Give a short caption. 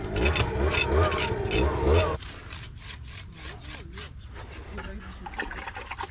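Small steel margin trowel scraping over concrete, a run of short scraping strokes, as fresh concrete is worked along a door threshold.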